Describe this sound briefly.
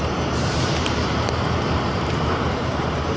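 Freight diesel locomotive approaching with a steady low engine rumble, with a few sharp ticks scattered through it.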